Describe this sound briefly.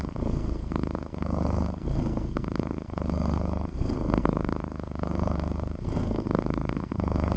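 Domestic cat purring close to the microphone.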